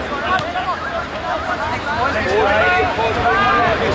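Young men's voices shouting calls as a rugby lineout forms, growing louder in the last second and a half before the throw-in.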